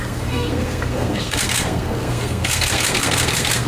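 Camera shutters firing in bursts: a short run of clicks, then a longer rapid burst of about eight clicks a second.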